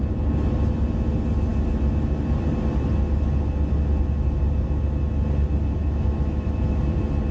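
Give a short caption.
Steady cabin noise of an Airbus A319 climbing after take-off, heard from a window seat beside the wing: a deep, even rumble of the jet engines and airflow with several steady whining tones over it.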